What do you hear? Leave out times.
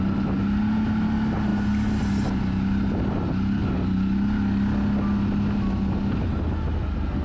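CFMOTO CForce ATV engine running as the quad climbs and crawls along a trail, its pitch rising and falling with the throttle.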